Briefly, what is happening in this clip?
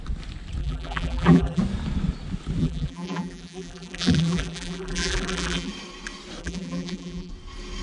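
A fishing net tangled with branches being hauled out of the river over the side of a metal boat: water splashing and dripping, with knocks and scrapes of net and wood against the hull.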